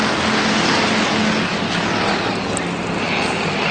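A field of IMCA Hobby Stock race cars under power at the start of a heat race: many engines blending into one steady drone, easing slightly partway through.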